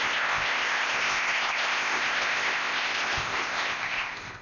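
Studio audience applauding, the applause dying away near the end.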